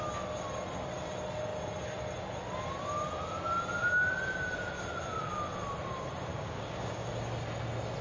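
A faint siren wailing, slowly falling, rising again and falling in pitch, over a steady rush of background noise.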